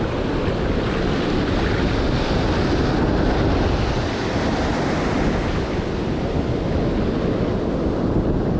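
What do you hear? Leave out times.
Ocean surf breaking and washing through the shallows as foamy swash, with wind buffeting the microphone.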